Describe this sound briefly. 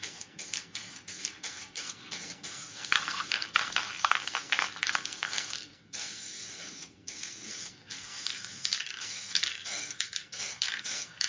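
Aerosol spray paint cans hissing in a series of short and longer bursts as paint is sprayed onto a board.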